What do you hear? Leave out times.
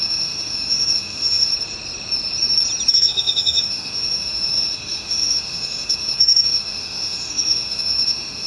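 Field insects chorusing.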